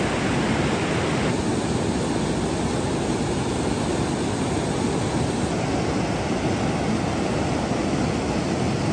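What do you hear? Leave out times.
Steady rushing of fast-flowing mountain stream water.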